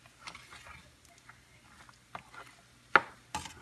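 Wooden spoon stirring thick red chili sauce in a pan, with a few soft knocks against the pan and one sharper click about three seconds in.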